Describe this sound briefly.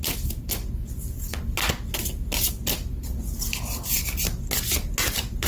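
Tarot deck being shuffled by hand: a quick, irregular run of crisp clicks of cards against each other.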